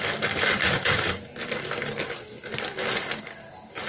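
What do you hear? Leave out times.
Plastic bread bag crinkling in irregular bursts as hands rummage in it and draw out slices of sliced bread.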